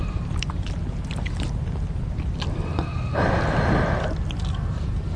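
Eating sounds: small clicks and chewing, then a loud slurp of Maggi instant noodles about three seconds in, lasting about a second.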